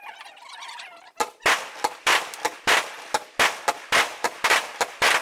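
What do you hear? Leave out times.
Fireworks: faint scattered crackling.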